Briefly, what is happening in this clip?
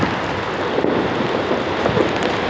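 Aerial firework shells bursting.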